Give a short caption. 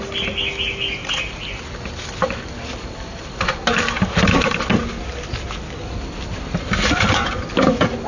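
Hands rubbing and turning salted, peeled pineapples in a stainless steel basin with water: wet sloshing and squelching, with scattered knocks and clicks.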